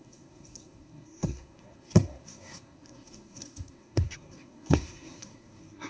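Dull thumps of a person jumping and landing on grassy ground close by, in two pairs less than a second apart and one more near the end.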